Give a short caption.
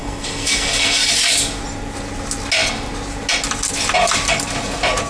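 Scattered clicks, taps and a short scrape of small plastic and metal parts and wire connectors being handled inside an opened projector, over a steady background hum.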